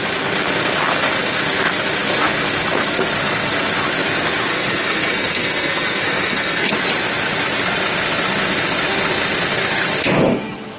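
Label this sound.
car hood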